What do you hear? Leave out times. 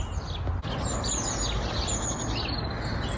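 Small birds chirping and singing, many short high notes repeated throughout, over a steady low background rumble.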